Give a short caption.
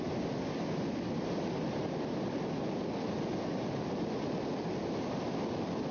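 Wind rushing over a camcorder microphone in flight alongside a paraglider.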